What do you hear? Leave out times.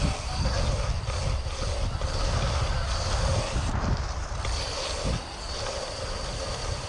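Wind buffeting the camera's microphone as a BMX bike rolls fast along the track, a steady low rumble with tyre noise.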